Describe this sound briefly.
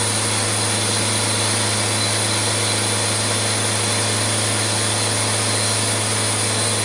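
Engine-driven Wood-Mizer portable bandsaw mill running steadily, its band blade sawing lengthwise through a red oak cant. A constant engine hum under a hiss from the blade, with no change in pace.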